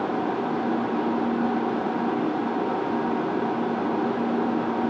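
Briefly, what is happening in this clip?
Cooling fans of a 2 kW LiPo discharger running flat out, a constant hum with steady tones, while the rig pulls 120 amps from a 4S 4000 mAh pack in a 30C discharge test.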